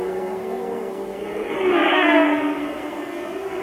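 Ford Cosworth DFV V8 of a 1982 Theodore Formula One car at racing speed. The engine note swells to its loudest about two seconds in as the car passes, then the pitch falls away.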